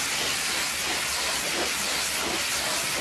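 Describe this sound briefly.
High-pressure washer lance spraying a water jet against a truck's side panels, fuel tank and front wheel: a steady hiss, with a steady low hum underneath.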